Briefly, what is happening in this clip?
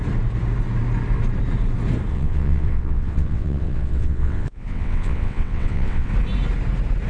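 Steady low road and engine rumble inside a Kia Seltos cabin moving at highway speed.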